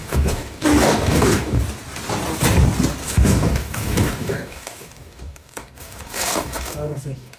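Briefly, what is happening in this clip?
A large cardboard furniture carton scraping, rustling and knocking as it is pulled up off a dresser. The plastic wrap and foam round the dresser crinkle as it is handled.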